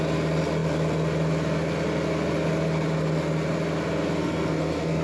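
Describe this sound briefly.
Crawler bulldozer engine running steadily under load.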